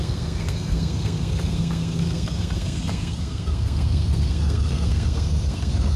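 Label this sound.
horse hooves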